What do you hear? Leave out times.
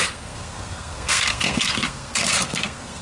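Impress plastic table fan being smashed.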